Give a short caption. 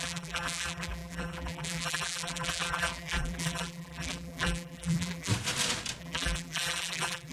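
Parchment paper crinkling and rustling on a metal baking sheet as bread dough is folded and rolled on it, in a quick, irregular run of rustles and light clicks.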